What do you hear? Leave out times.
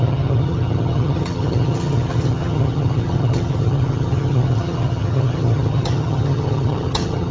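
A steady low hum with no change in level, with a few faint short clicks over it.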